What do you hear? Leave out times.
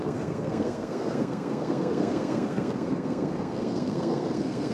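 Wind rushing over the microphone of a mountain bike coasting fast downhill, mixed with the steady rolling noise of its knobby tyres on packed snow, swelling and easing slightly as speed changes.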